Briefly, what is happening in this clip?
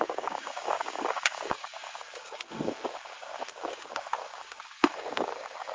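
Hand tools scraping and clinking on a rusted, cast-iron saw arbor shaft and its pulleys, with a few sharp metal clicks.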